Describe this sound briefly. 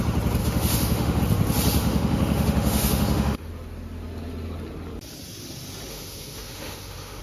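An engine running loudly with a fast, even pulse.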